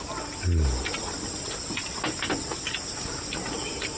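Steady high-pitched chirring of insects in the background, with scattered light clicks of chopsticks against porcelain bowls and plates. A short falling grunt from a man comes just before a second in.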